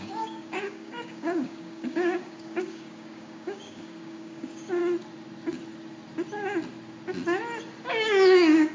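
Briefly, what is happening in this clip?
Great Dane puppy whimpering in short, high whines.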